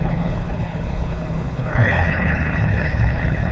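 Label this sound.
engine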